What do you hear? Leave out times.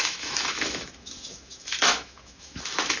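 Baked, dyed gym chalk being crushed: sharp single cracks now and then, between longer spells of crumbly, flaky crunching.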